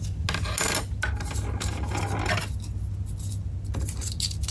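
Handling of a clear plastic deli cup: a sharp plastic click about a second in, then rubbing and scraping against the cup, with a few light ticks near the end.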